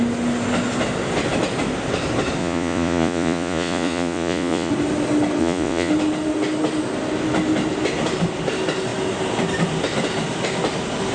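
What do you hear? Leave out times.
JR Central 211 series and 313 series electric multiple unit pulling out and running past close by. The wheels clack over rail joints, and the traction motors whine with a pitch that slowly rises as the train picks up speed.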